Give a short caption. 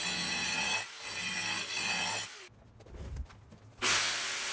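Angle grinder with a sanding disc working over a wooden block, a loud even grinding hiss that dips briefly a few times.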